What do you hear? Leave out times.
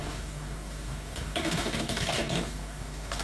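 Computer keyboard typing a password.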